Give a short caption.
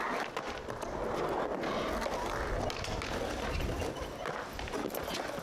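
Skateboard wheels rolling on concrete, with repeated sharp clacks of the board hitting the ground and ledges as tricks are tried.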